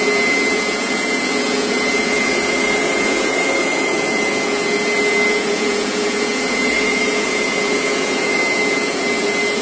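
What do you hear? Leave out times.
Hoover SteamVac Dual V carpet cleaner running steadily as it is pushed over a rug, its suction motor holding a constant whine while it draws cleaning solution back out of the carpet.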